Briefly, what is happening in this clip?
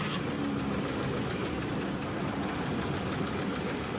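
The straight-six engine of a 1947 Chevrolet pickup running steadily just after starting up for the first time after sitting more than ten years.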